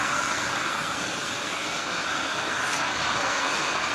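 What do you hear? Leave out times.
Steady hiss.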